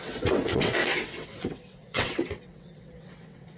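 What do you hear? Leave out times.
Handheld circular saw cutting through a plywood sheet.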